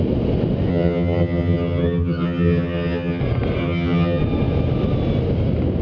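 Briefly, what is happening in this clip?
California Screamin' steel roller coaster train running at speed along its track, heard from the front seat as a loud, steady rush of wind on the camera microphone over the rumble of the wheels.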